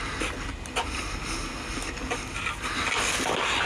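A man chewing a mouthful of food in a quiet room, with a few light clicks near the end.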